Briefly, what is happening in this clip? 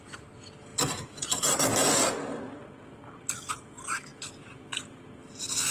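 Close-up crunching and chewing of freezer frost bitten off a metal spoon, with the spoon scraping through the frost on the freezer shelves. Many short crunches run throughout.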